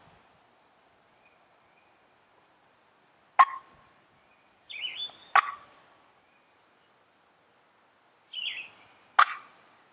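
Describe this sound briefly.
Wild turkey gobbler gobbling several times.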